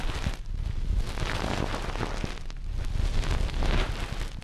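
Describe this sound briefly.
Scratchy, crackling rubbing strokes against the ears of an ASMR binaural microphone.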